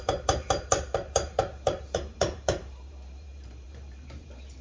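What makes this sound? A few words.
cooking pot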